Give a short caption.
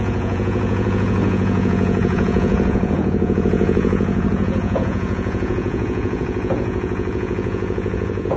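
Diesel engine of a 25 kVA generator set running steadily just after being started, a rapid even chugging whose loudness swells slightly a couple of times.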